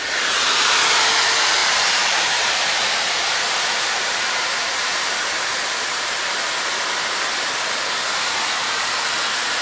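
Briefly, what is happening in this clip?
Chainsaw cutting into a block of ice, a steady running whine.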